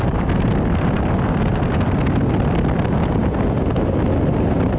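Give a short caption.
Fishing boat underway on the lake, with heavy wind rushing over the microphone.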